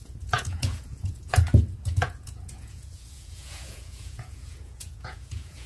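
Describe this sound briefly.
Small Pomeranian–Spitz mix dog panting during play.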